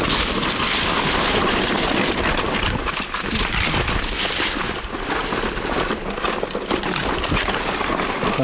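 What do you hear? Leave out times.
Mountain bike ridden down a rocky, loose singletrack, heard from a handlebar-mounted camera: steady noise of tyres crunching over stones and the bike rattling, with wind on the microphone and frequent knocks as it hits rocks.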